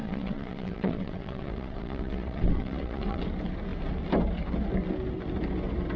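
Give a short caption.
Rain on a car heard from inside the cabin: a steady hiss with scattered sharp taps of drops hitting the roof and windshield, over the low hum of the idling engine and nearby traffic.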